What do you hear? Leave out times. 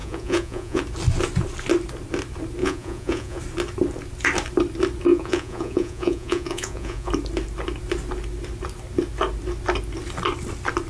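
Close-up eating of macarons: a steady run of small crunches and chewing sounds as the crisp shells break and are chewed.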